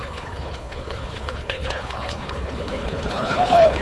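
Players' shouts and calls across a rugby pitch during a scrum, short scattered voices with one louder, drawn-out shout near the end.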